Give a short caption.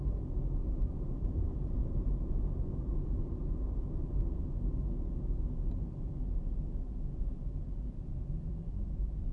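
Car driving along a paved road, heard from inside the cabin.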